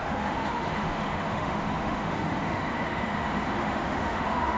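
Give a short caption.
Class 46 'Peak' diesel locomotive D182 (46045).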